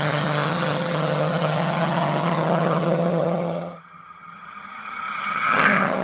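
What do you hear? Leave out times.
Audi TT RS rally car's turbocharged five-cylinder engine under hard acceleration as the car passes close by several times.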